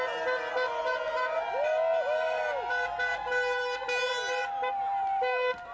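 Several car horns honking together, held and overlapping at different pitches, with people whooping over them; the horns cut off just before the end.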